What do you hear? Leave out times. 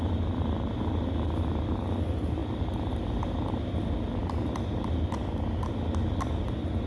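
Cat purring steadily, a continuous low rumble, as kittens nurse.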